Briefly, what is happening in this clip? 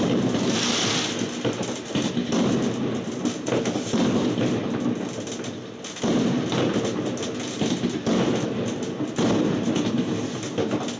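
Many fireworks going off at once: a dense, continuous run of overlapping bangs and crackles.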